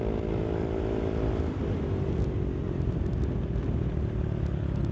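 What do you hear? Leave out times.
Yamaha Aerox scooter's single-cylinder engine pulling hard through an aftermarket R9 exhaust.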